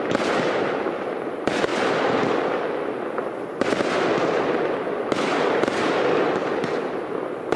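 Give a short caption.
Fireworks cake batteries firing in quick succession: a dense, unbroken run of bangs and pops that starts suddenly and keeps up without a pause.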